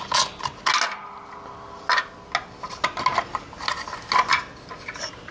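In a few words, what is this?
ratcheting screwdriver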